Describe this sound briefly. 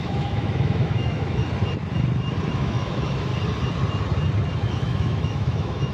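City street traffic of motorbikes and buses, a steady low rumble of engines and road noise.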